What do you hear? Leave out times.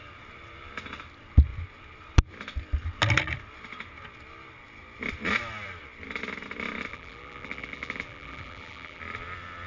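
Dirt bike engine revving up and down with the throttle while riding a rough trail, broken by several sharp knocks as the bike jolts over bumps.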